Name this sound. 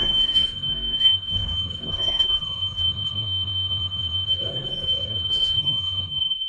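tone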